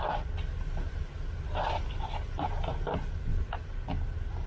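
Nylon paracord being handled and pulled through a Turk's head knot on a short PVC pipe: soft rustles and scrapes with a few light ticks at irregular times, over a low steady hum.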